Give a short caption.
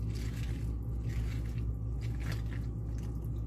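Wooden spoon stirring chopped raw cabbage through soup in a full pot: wet squishing, with many short crisp sounds from the leaves, over a steady low hum.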